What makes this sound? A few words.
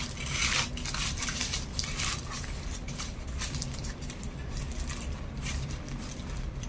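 paper wrapper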